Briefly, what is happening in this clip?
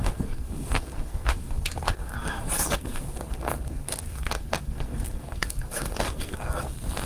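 Close-up eating sounds of a person chewing a mouthful of rice and curry eaten by hand: wet chewing, lip smacks and many short mouth clicks throughout.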